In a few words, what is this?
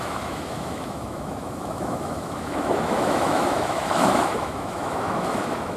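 waves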